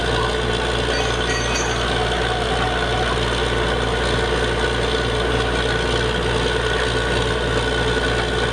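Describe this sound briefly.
Borewell drilling rig running steadily under load: a loud, constant machine noise with a steady whine and no pauses.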